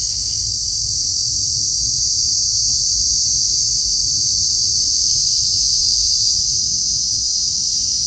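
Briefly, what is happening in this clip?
A steady, high-pitched chorus of insects.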